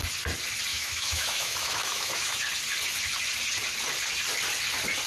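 Hot cooking oil crackling and sizzling in a frying pan: a steady hiss dotted with tiny pops. There are a couple of dull thumps in the first half second.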